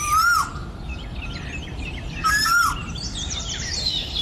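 Asian koel calling twice, a couple of seconds apart, each call bending up and then dropping away. Smaller birds chirp softly in between.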